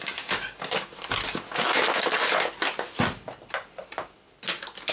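Paper flour bag rustling and crinkling as it is handled and set down, loudest about two seconds in, with a few light knocks after that.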